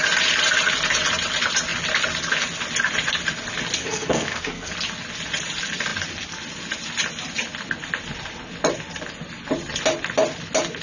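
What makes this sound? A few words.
frying egg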